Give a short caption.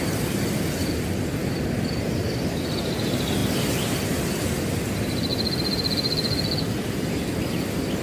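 Outdoor nature ambience.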